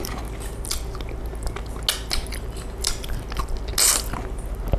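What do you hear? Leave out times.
Close-miked chewing and wet mouth clicks of a person eating rice with dal and curry by hand. Many small clicks run throughout.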